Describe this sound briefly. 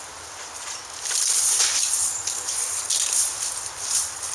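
Armoured sword-fighting bout: flurries of sharp knocks and clatters as weapons strike each other, the shield and the armour.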